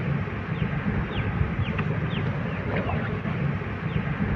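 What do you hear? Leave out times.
Birds calling: a scattered series of short, falling chirps over steady outdoor background noise.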